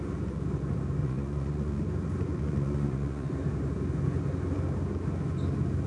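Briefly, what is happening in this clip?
Passenger ferry's engine running with a steady low drone, heard from inside the boat's covered passenger deck.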